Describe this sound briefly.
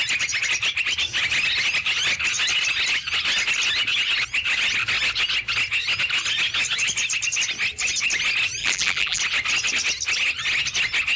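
Bird-lure recording of many yellow-vented bulbuls (trucuk) calling at once: a loud, dense, unbroken chorus of rapid chattering calls, meant to draw wild birds in to be trapped.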